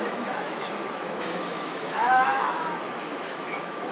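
Steady rumble and hiss of a city bus interior, with a short burst of hiss about one and a half seconds in and a brief high-pitched vocal cry about two seconds in.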